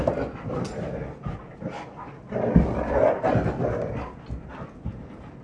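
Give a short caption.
Standard poodles play-barking in rough play, in several bursts, with scuffling and thuds as they wrestle.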